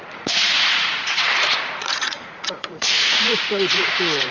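Two rifle shots about two and a half seconds apart, each with a long echoing tail, with a few sharp clicks between them and a voice near the end.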